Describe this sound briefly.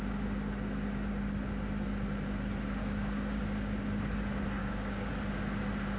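Car being driven.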